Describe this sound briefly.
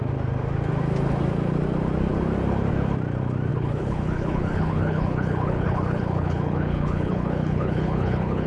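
Off-road trail motorcycle engine running under load without a break, its revs rising and falling.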